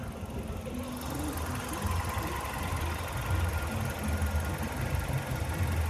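A 2010 Hyundai i30's DOHC 16-valve petrol engine running steadily at idle, with a low, even running sound that grows a little louder about one and a half seconds in.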